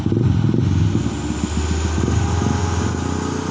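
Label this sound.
truck engine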